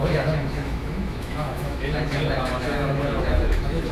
富岡里, Yangmei City - In the restaurant
In the restaurant